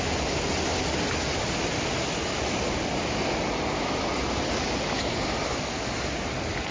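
Steady rushing noise of sea surf breaking on a rocky shore, with a low wind rumble on the microphone.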